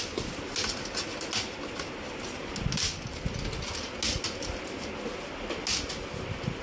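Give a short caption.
Plastic keyboard trim of a Dell Latitude E5420 laptop being pried off by hand: sharp plastic clicks and snaps of its clips coming loose, at irregular intervals and now and then two or three close together.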